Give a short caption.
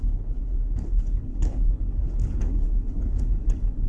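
Car cruising on a country road, heard from inside the cabin: a steady low rumble of tyres and engine, with frequent faint ticks throughout.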